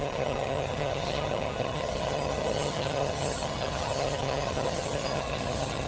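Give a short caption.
Gas burner flame running with a steady roar under a cast-iron popcorn cannon, heating the sealed drum of corn to build pressure.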